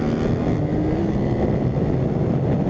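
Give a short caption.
Suzuki 650 motorcycle engine accelerating hard through the gears.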